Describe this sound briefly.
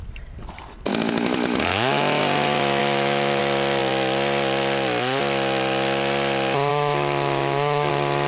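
Holzfforma G660, a large two-stroke clone of the Stihl 660 chainsaw, cutting through a log.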